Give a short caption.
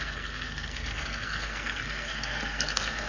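Motorized plastic toy race track running: a steady whirring, ratcheting clatter of its gear drive.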